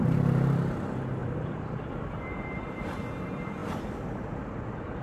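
Steady engine hum and road noise of a car driving along an asphalt road, with the engine's pitched hum strongest in the first second. A faint high steady tone sounds for about a second in the middle.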